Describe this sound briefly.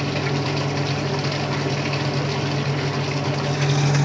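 A steady mechanical drone: a low hum under an even hiss, with no breaks.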